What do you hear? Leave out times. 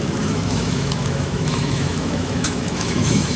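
Fried rice sizzling on a hot hibachi griddle, with a few short clicks and scrapes of the metal spatula on the steel plate.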